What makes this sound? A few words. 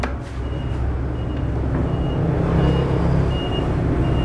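vehicle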